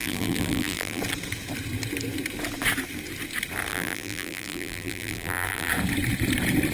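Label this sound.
scuba bubbles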